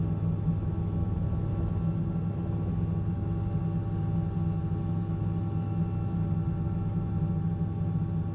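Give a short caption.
Helicopter rotor and engine heard from inside the cabin in flight: a loud, steady drone with a strong low hum and a few faint high steady tones.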